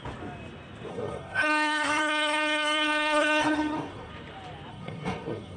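An Indian Railways train horn sounds one long, steady blast lasting a little over two seconds, starting just under one and a half seconds in.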